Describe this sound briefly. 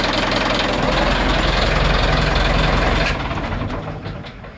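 Yanmar inboard marine diesel engine running steadily.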